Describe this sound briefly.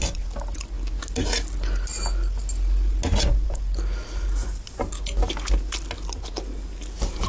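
Close-miked eating sounds: a metal fork stirring and scraping through Maggi instant noodles and a fried egg on a plate, with scattered sharp clicks and taps of the fork, and chewing between mouthfuls.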